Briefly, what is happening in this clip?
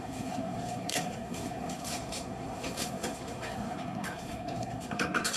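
Scattered knocks, clinks and clatter of dishes and household items being handled and set down during kitchen cleaning, over a steady low electrical hum.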